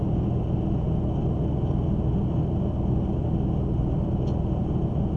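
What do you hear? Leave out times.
Steady low rumble of room background noise.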